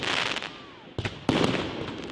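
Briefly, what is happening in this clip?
Fireworks display.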